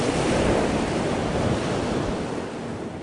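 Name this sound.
rushing noise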